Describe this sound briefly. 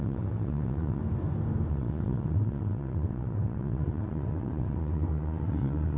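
Steady low rumble of tyre and engine noise inside a car's cabin while it drives along a highway.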